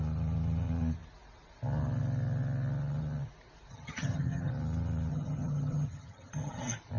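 A corgi growling low: three long, steady growls, then a few short ones near the end. It is a food-guarding warning.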